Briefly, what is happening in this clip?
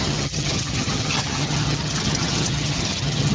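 A weight-pulling drag hauled by a dog along a concrete sidewalk, a continuous scraping and crackling as it slides over the pavement.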